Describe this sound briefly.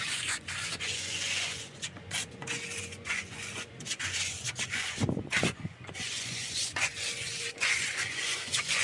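A float rasping over a wet first coat of stucco in repeated scraping strokes, floating the levelling coat out to knock down high and low spots.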